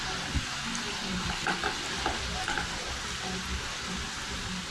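Hot frying pan of diced potatoes sizzling faintly and steadily, with a few light taps of a spatula against the pan.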